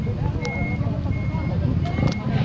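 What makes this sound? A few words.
reversing alarm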